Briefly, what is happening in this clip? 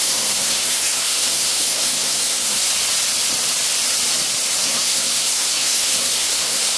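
Steady rush of a waterfall and of water tumbling over rocks in a stream.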